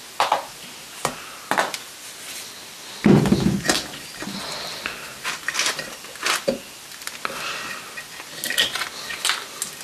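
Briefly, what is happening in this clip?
Scattered clicks and knocks of metal pump parts being handled as a plunger and its connecting rod are worked out of a triplex pressure-washer pump's crankcase.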